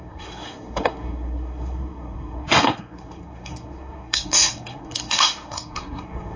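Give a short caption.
Sharp clicks, knocks and clinks of a beer can and a glass being handled on a glass tabletop, one clink ringing briefly.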